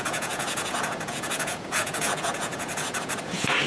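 Felt-tip marker scribbling on paper in quick back-and-forth strokes, filling in a black area. The scribbling thins to a few separate strokes, then one louder, sharper scrape near the end.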